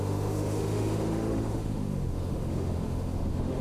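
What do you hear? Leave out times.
Small motor scooter's engine running steadily under way.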